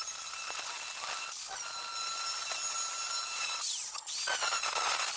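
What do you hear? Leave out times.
Angle grinder with a cut-off disc working on thin galvanized sheet metal.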